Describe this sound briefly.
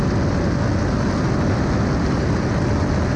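Race car engine running hard at sustained high revs under heavy wind and road noise. Its note climbs slowly over long stretches.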